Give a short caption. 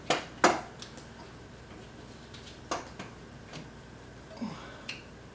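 Sporadic light metallic clicks and clinks of hand tools and parts being handled, with a few sharper knocks.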